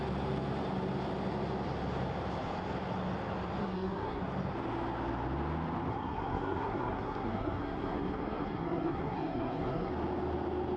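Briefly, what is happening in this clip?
Heavy diesel trucks passing close by one after another on a hill road, engines pulling steadily.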